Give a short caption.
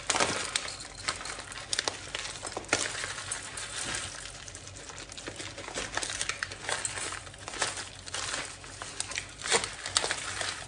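Crinkly wrapping being handled.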